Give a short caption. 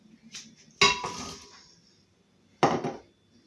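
Dishes and utensils being handled on a kitchen worktop.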